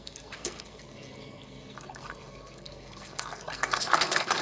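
Water splashing and dripping as a crowd of catfish thrash at the surface of a plastic tub while they feed. Low and patchy at first, then a spell of louder splashing from about three and a half seconds in.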